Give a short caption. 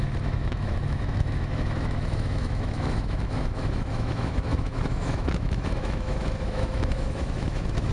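Vehicle driving on a road: steady engine and road rumble.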